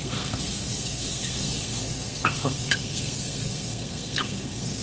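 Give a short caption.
Metal spoon clinking and scraping against ceramic bowls and a plate during a meal.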